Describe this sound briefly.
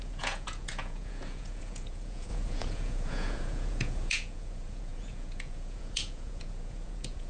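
Plastic casing of a USB flash drive being pried open along its seam with a metal spudger: scattered light clicks and ticks.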